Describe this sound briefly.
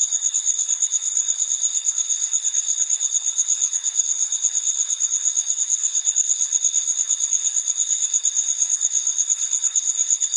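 Cricket chirping in a steady, fast-pulsing high trill that goes on unchanged.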